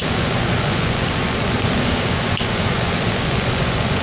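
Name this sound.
knitting needles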